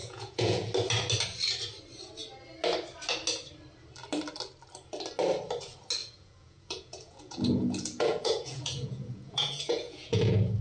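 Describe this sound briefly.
A steel ladle knocks and scrapes against a steel pot as a thick semolina-and-dal batter is stirred.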